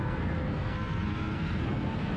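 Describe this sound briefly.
Yamaha R1 inline-four sportbike engine under hard track riding: its pitch climbs and drops back again and again as it revs out and shifts through the gears, with longer falling sweeps as it slows for corners. Heavy wind rush on the bike-mounted camera runs underneath.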